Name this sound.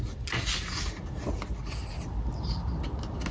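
paper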